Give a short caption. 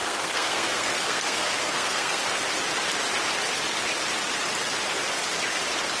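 Heavy rain in a thunderstorm: a loud, steady hiss of downpour.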